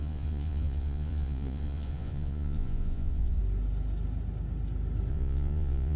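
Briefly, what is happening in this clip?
Tractor-trailer's diesel engine running at low speed, heard from inside the cab as a steady low rumble.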